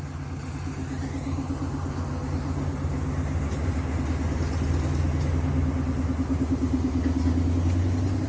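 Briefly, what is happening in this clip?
A diesel rail vehicle approaches and passes close by on the track.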